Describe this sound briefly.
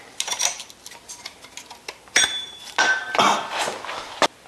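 Light metallic clicks and clinks from handling a removed heater core, its metal tubes and fins knocking as it is turned in the hands.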